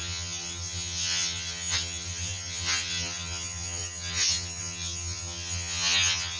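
Steady high-pitched insect drone over a low hum, broken by a few sharp snaps, the loudest nearly four and a half seconds in.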